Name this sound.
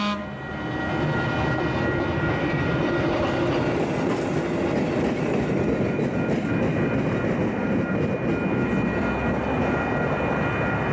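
trolley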